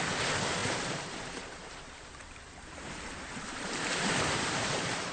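Steady rush of wind on the microphone mixed with the wash of the sea aboard a catamaran under way, swelling gently twice.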